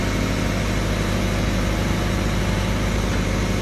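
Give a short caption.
Diesel engine of the lifting crane running steadily, an even hum that does not change.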